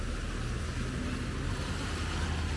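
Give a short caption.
Silence.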